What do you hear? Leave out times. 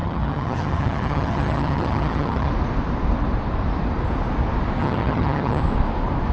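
Steady road traffic on a busy city avenue: a continuous noise of passing vehicles' engines and tyres.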